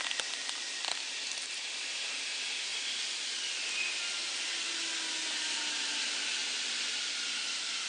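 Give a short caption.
Burning PVC faux-leather in a small fire, hissing steadily.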